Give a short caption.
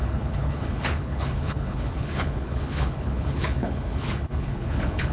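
Low, steady room hum in a hotel suite.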